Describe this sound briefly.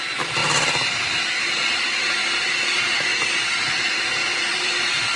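Handheld electric mixer running steadily, its beaters creaming butter and sugar in a stainless steel bowl.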